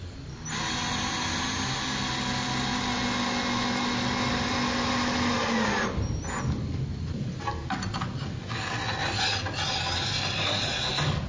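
Cordless drill running at a steady speed as it bores into plywood, with a rasping of wood, and winding down about five and a half seconds in. Irregular scraping and rubbing of wood follows.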